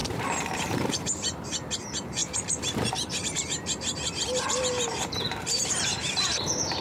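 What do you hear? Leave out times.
Blue tits.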